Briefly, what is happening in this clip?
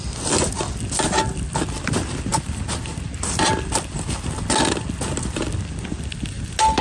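Open wood campfire crackling, with a low steady rush under it and about half a dozen sharp, loud pops scattered through, some ringing briefly.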